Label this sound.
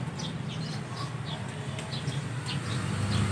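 birds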